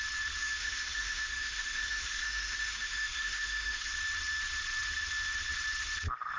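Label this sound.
cockpit hiss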